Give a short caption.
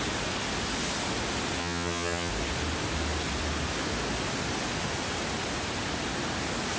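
Flood-swollen river rushing through rapids just below a bridge: a steady, loud rush of churning whitewater.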